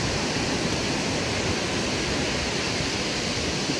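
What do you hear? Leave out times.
Ocean surf breaking and washing up a sandy beach: a steady rushing noise that swells and eases with the waves.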